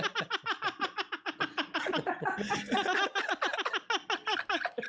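Men laughing hard together: a long, unbroken run of short ha-ha pulses, about six a second.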